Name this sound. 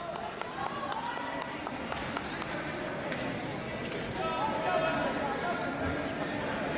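whistle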